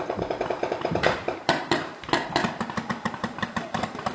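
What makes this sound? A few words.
paintball marker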